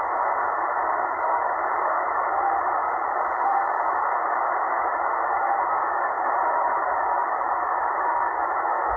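Shortwave receiver in upper sideband on 6250 kHz putting out a steady rushing noise with faint tones in it, cut off sharply above about 2 kHz by the SSB filter. The signal is typical of a jammer, as the listener suspects.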